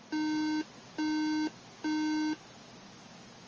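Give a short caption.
MacBook Pro sounding its startup alarm.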